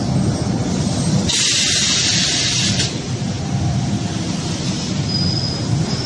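Fiber cement board production line machinery running with a steady low hum, cut across about one and a half seconds in by a loud hiss of released air or steam lasting about a second and a half. A thin high squeal sounds twice near the end.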